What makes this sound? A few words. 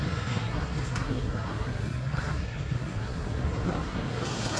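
motorcycle engine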